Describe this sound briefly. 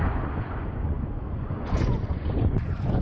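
Small beach waves washing around and over a camera held at the waterline.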